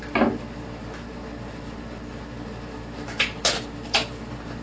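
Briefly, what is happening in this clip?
Small cardboard box being handled and opened.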